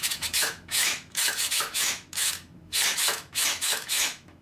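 AR-15 action being cycled by hand: the bolt carrier slides back and forward repeatedly against a newly fitted flat-wire buffer spring, metal rasping on metal. There are about nine quick sliding strokes, which stop near the end.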